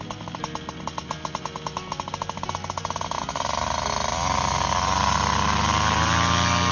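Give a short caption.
Paramotor engine ticking over in quick, even pulses.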